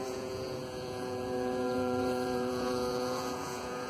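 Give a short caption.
A Zagi 98 cm RC flying wing's motor and propeller in flight, a steady hum of several held tones.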